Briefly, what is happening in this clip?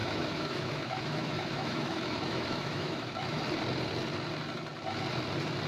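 Black Chauhan straight-stitch sewing machine running steadily as it stitches a long seam through cotton fabric.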